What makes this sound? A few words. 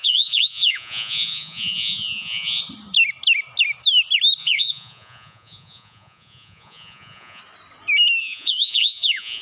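magpie-robin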